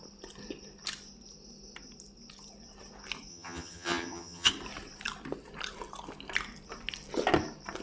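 A person eating close to the microphone: chewing and wet lip smacks, with soft squishes of fingers working rice on a plate. The sounds are sparse at first and busier from about halfway. A faint steady high whine runs underneath.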